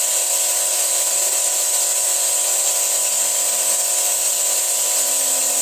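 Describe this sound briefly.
Toyota pickup's petrol engine running steadily with a buzzy whine while carbon cleaner is fed into it from a canister through a hose.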